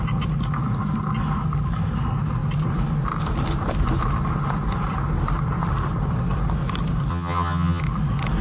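Mountain bike riding a dirt singletrack, heard from a camera on the bike or rider: a steady rushing noise of the ride with frequent small clicks and rattles from the bike.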